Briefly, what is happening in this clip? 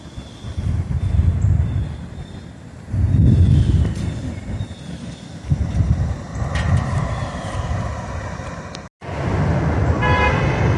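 Wind buffeting the microphone in uneven gusts over the distant hum of city traffic.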